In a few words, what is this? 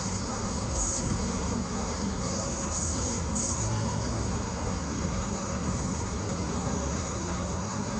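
car interior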